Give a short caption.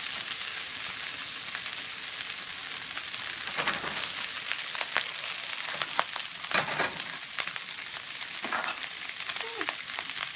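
Veggie fried rice sizzling steadily in a large nonstick pan.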